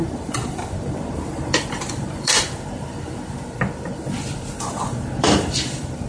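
Kitchenware handled and set down on a counter: a few light knocks, with two sharper clicks about two and five seconds in.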